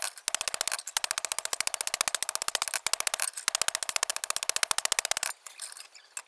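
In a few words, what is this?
hammer on anvil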